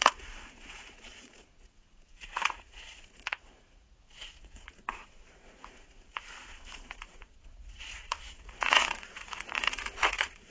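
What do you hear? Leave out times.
Hands crushing dry, gritty soil blocks, with a crunching crackle as the blocks break and crumbs and grit fall into loose soil. It comes in spells of crumbling.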